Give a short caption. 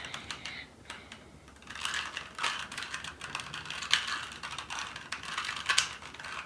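2x2 Rubik's cube being turned by hand.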